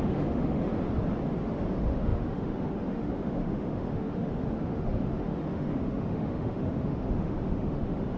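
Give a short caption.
Steady rushing of wind buffeting the microphone over open water, with a few faint clicks.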